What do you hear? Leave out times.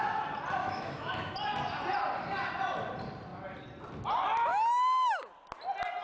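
Basketball bouncing on a gym's hardwood court during play, with players' voices calling out in the large hall.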